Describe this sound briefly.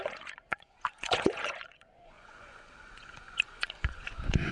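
Water sloshing and splashing around a camera held at the waterline, with sharp clicks of drops and wavelets hitting the housing.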